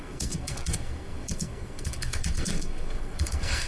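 Typing on a computer keyboard: an irregular run of keystrokes, some single and some in quick clusters.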